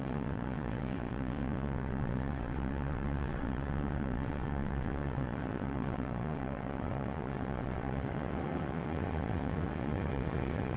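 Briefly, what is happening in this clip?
Steady road noise of a car cruising at freeway speed, heard from inside the cabin: tyre and wind noise with a low rumble.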